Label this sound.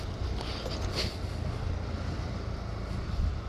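motorcycle engine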